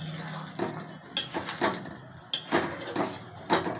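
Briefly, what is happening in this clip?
A spatula clanking and scraping against a metal kadhai as a simmering potato and drumstick curry is stirred.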